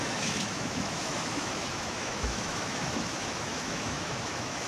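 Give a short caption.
Steady rush of water over river rapids, with wind buffeting the microphone.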